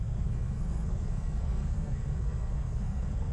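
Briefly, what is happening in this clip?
TTC Line 2 subway train in motion, heard from inside the car: a steady low rumble of wheels on rail.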